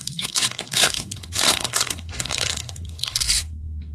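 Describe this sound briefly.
Foil wrapper of a 2022 Topps Allen & Ginter Chrome pack being torn open and crinkled by hand.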